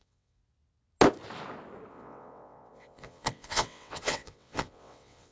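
A single shot from a .224 Valkyrie rifle about a second in, its report echoing and dying away over about two seconds. It is followed by a quick run of six or seven sharp clicks.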